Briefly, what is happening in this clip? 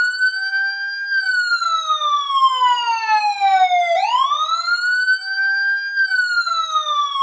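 Police siren wailing: a quick rise to a high pitch, a brief hold.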